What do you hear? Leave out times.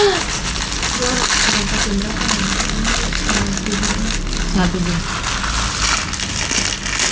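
Food packaging rustling and crinkling in irregular bursts as it is handled, with a few brief voice fragments.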